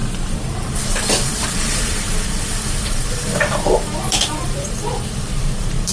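Shredded soaked wheat dough landing in a hammered steel kadai of hot oil and spices and sizzling, the hiss thickening about half a second in. A couple of sharp ticks sound near the middle and near the end.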